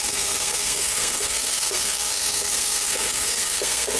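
Diced potatoes and strips of roasted poblano chile sizzling in hot oil in a nonstick frying pan, with a steady hiss and small knocks of a spoon against the pan as they are stirred; the strongest knock comes near the end.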